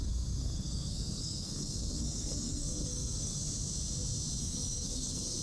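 Insects calling in a steady high-pitched chorus that grows louder about one and a half seconds in, over a constant low rumble.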